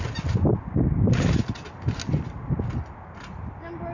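Trampoline being bounced on: a run of low thuds from the mat and frame, quieter in the last second.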